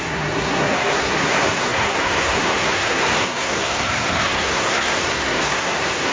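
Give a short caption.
Burger patties sizzling on a round open-flame grill as dripping grease flares up in the fire.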